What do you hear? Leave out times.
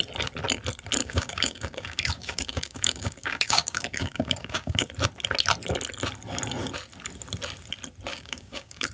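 Close-miked chewing of raw silver pomfret sashimi: many short clicks and mouth sounds.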